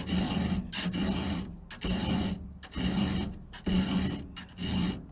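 A round file rasping across the cutter teeth of a McCulloch chainsaw chain, in about six even strokes roughly a second apart: hand-sharpening the chain.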